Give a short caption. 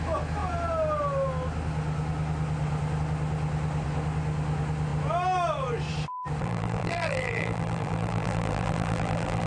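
Twin-turbocharged 454-cubic-inch LS V8 running on an engine dyno.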